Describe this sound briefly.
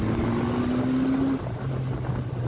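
MRT Vintage 400 motorcycle engine running under way, with wind noise on the microphone. The engine note steps in pitch a few times.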